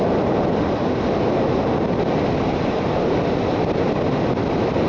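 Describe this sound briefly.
Suzuki GSX650F motorcycle riding at road speed: steady wind rush on the microphone mixed with engine and road noise.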